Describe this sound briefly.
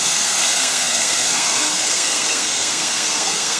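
Steady rushing of flowing stream water.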